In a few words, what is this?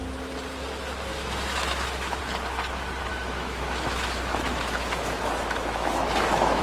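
car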